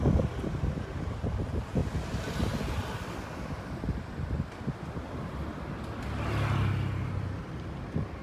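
Street traffic: two vehicles pass close by one after the other, each a swell of tyre and engine noise that builds and fades, the second with a low engine hum. A few low knocks sound right at the start.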